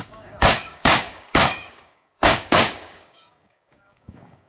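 Semi-automatic shotgun fired five times in rapid succession, each shot with a short echoing tail. There are three shots about half a second apart, then after a short pause two more in quick succession. Then it goes nearly quiet.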